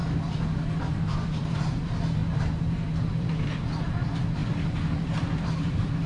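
Commercial wok stove burner giving a steady low rumble with a constant hum, while metal ladles scrape and clank irregularly against steel woks as egg fried rice and udon are stir-fried and sizzle.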